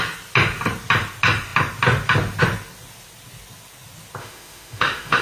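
Kitchen knife chopping zucchini on a wooden cutting board: a quick run of sharp knocks, about three or four a second. The chopping pauses for about two seconds past the middle, then starts again near the end.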